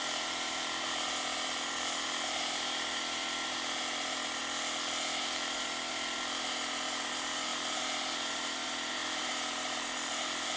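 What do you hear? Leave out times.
Motor of an air compressor running steadily with an even hum, supplying the air hose used for spray-painting the wing.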